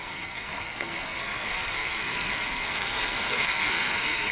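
Rushing whitewater of a river rapid, a steady hiss that grows gradually louder as the raft drifts closer, with a single sharp tap about a second in.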